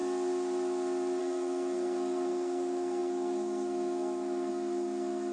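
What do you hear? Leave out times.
A ferry's ship horn sounding one long, steady blast, a low chord of several tones held without a break.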